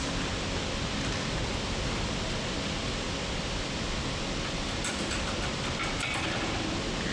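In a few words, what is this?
metal parts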